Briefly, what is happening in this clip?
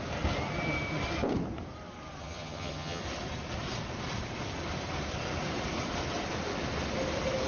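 A kambam, a tall temple-festival fireworks tower, burning with a continuous dense hiss and crackle of fountain fireworks.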